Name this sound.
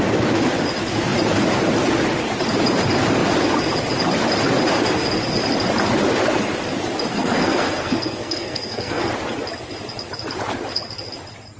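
waves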